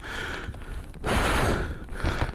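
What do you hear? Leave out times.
A man breathing hard and panting.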